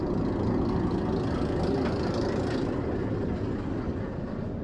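Bolliger & Mabillard wing coaster train being hauled up its chain lift hill: a steady, dense rattle of the lift chain and track, easing off slightly about four seconds in as the train reaches the crest.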